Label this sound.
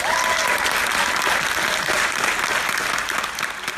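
applause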